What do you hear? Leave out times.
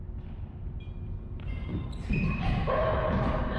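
A badminton doubles rally.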